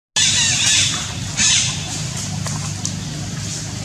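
Two short, high-pitched animal calls about a second apart, over a steady low rumble. The sound cuts out for a moment at the very start.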